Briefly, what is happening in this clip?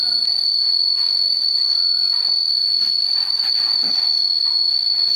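An insect's loud, steady high-pitched drone that never breaks.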